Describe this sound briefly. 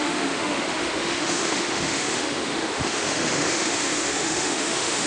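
Heavy rain pouring down and floodwater rushing along a flooded street: a steady, loud rushing noise.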